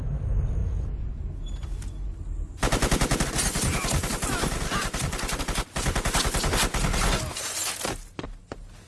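After a low rumble, a long volley of rapid automatic gunfire starts about three seconds in and runs for some four and a half seconds. It breaks off into a few scattered single shots near the end.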